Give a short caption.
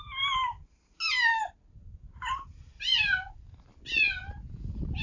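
Domestic cat meowing over and over.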